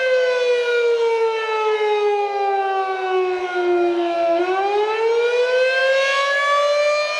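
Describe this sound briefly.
Modified Federal Signal Model 5B single-phase fire siren wailing.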